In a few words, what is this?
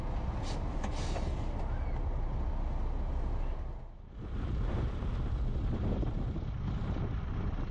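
truck engine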